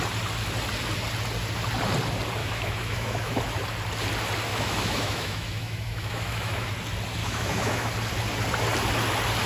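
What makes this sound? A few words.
sea waves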